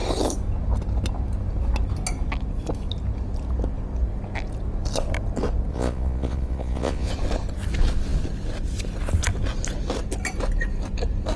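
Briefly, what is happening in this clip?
Close-up eating sounds of masala Maggi noodles: chewing, with short slurps as noodles are drawn in, and a metal fork clicking and scraping against a glass bowl as she twirls them.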